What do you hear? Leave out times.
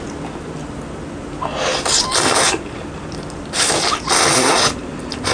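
Spicy instant ramen noodles being slurped into the mouth.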